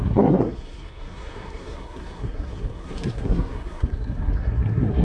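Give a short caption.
Wind rumbling on a GoPro action camera's microphone while riding a road bike on asphalt.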